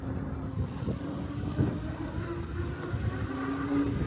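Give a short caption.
E-bike riding along.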